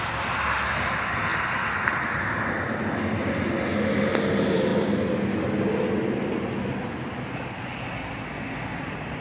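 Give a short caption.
Outdoor vehicle engine noise.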